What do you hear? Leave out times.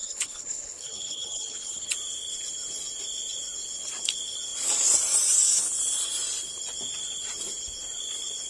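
Insects chirring: a steady high-pitched drone.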